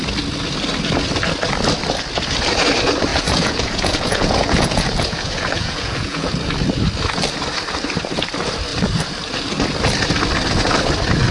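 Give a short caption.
Mountain bike ridden fast along a dirt trail, heard from a camera on the bike or rider: wind buffeting the microphone and tyre roar, with frequent sharp rattles and knocks from the bike over bumps.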